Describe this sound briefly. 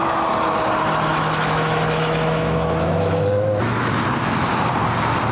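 Car engine pulling hard at a race track, its pitch climbing slowly under a loud, even rush of noise.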